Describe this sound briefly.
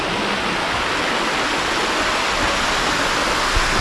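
A chorus of cicadas, a dense, even high hiss like white noise.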